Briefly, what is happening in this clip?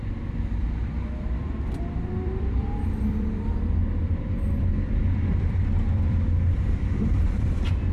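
Golden Dragon Astar electric city bus driving.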